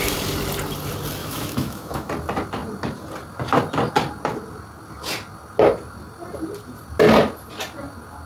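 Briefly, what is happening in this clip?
Water poured from a plastic jug into a pot of browned pilau rice.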